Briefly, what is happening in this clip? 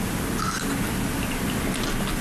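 Close-miked chewing and wet mouth sounds of a person eating spoonfuls of blueberries and fruit in liquid, with many small scattered clicks and pops. A steady low hum runs underneath.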